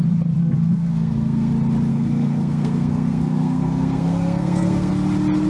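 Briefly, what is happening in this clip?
Car engine heard from inside the cabin, pulling under hard acceleration.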